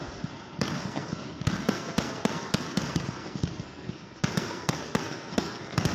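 Aerial fireworks bursting overhead: many sharp bangs and crackles in quick succession, coming in bunches with a short lull a little past the middle.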